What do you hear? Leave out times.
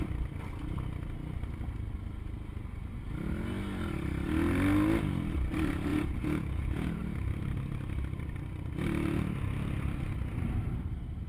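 Pit bike's small single-cylinder engine revving up and easing off again and again as it is ridden along a rough dirt trail, heard from the rider's helmet.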